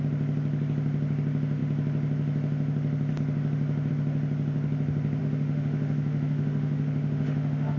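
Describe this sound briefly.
An engine running steadily, an even hum that does not change in pitch or level.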